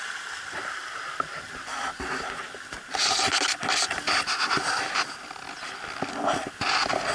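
Wooden river boat under way, with two stretches of loud scraping and rubbing, the first about two and a half seconds in and the second near the end.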